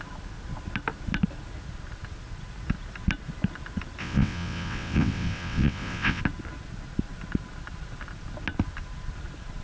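Dry scrub and twigs snapping and rustling in irregular, sharp cracks as a podenco pushes into a rabbit burrow in the brush.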